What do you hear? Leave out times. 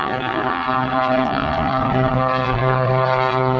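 Jet Waco biplane in flight overhead, its Pratt & Whitney R-985 radial engine and three-bladed propeller giving a loud, steady, pitched drone that wavers slightly.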